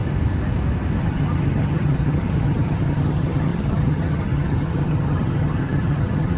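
Jet airliner cabin noise on final approach, heard from a window seat over the wing: a steady roar of engines and rushing air with a faint steady tone underneath.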